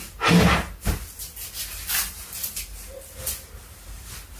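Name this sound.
footsteps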